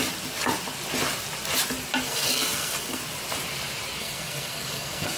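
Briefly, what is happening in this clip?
Mutton pieces sizzling as they fry in oil in a pressure cooker, stirred with a spoon that scrapes and knocks irregularly against the metal pot.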